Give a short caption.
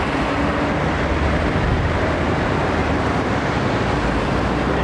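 Busy city street traffic: minibuses, taxis and buses running past, a steady mix of engine rumble and road noise.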